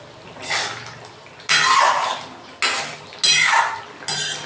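A wooden spoon stirring and mashing thick pumpkin and potato curry in a metal kadai, scraping and knocking against the pan in about five strokes. The pieces are being worked down to thicken the curry into a gravy.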